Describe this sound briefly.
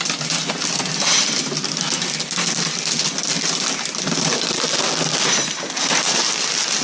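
Protective plastic film being peeled off a tractor cab door and crumpled in the hands, a continuous crackling and crinkling with scattered clicks and a few louder knocks.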